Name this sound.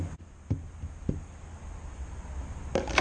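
frisbee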